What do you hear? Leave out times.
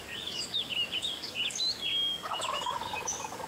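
Songbirds chirping throughout.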